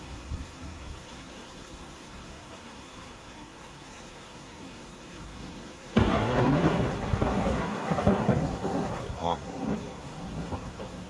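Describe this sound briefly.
Steady rain falling.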